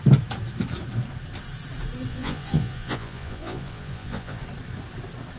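A scattering of light, sharp clicks and knocks, several in quick succession in the first second and a few more spread out between about two and four and a half seconds in.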